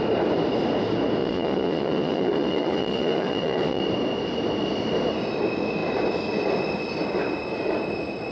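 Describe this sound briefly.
New York City subway W train of R160 cars running into the station past the platform.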